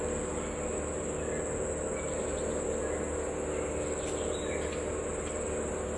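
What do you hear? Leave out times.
Steady high-pitched drone of rainforest insects.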